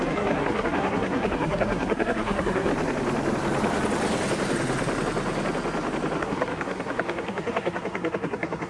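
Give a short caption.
Helicopter rotor chopping steadily.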